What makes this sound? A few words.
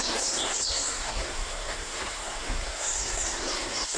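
water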